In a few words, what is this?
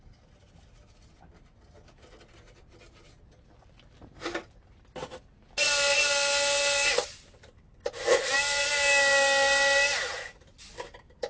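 drill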